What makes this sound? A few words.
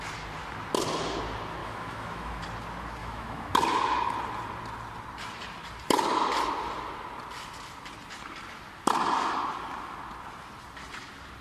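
tennis racket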